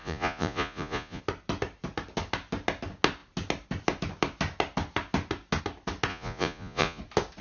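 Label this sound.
flip-flops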